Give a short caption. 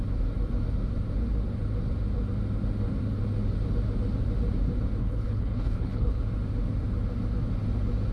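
Car being driven at a steady pace: a constant low rumble of the vehicle on the road, with no change in speed or pitch.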